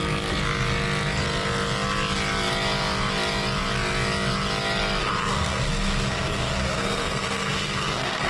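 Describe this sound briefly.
Cordless electric dog-grooming clipper running with a steady hum as it trims a dog's coat.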